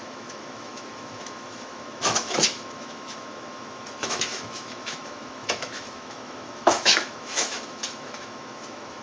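Cats' paws and claws scratching and scrabbling on cardboard boxes, in several short scratchy rustles, the loudest about six and a half seconds in.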